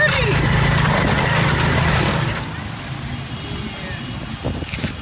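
Motorcycle-drawn tuk-tuk running along a road: a steady low engine drone, with a woman's voice over it at the start. About two and a half seconds in it gives way abruptly to quieter street ambience with a few light knocks.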